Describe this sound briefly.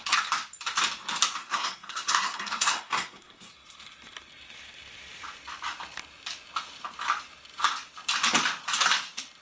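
A dog nosing through a plastic treat puzzle.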